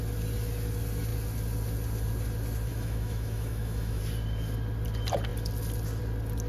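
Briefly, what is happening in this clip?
Electric pottery wheel motor running with a steady hum.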